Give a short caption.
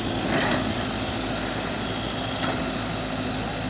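Cat 313 excavator's diesel engine running steadily as it digs and loads.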